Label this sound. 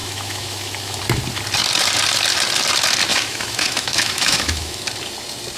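kitchen knife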